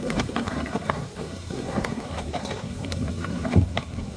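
A tabby cat getting at dry dog food: irregular small clicks and crunches of the kibble, with one soft thump near the end.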